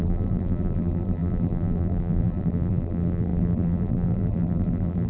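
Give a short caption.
Steady cabin noise of an Airbus A330-200 airliner in its climb-out, heard from a window seat beside the wing: the deep drone of the jet engines and rushing airflow.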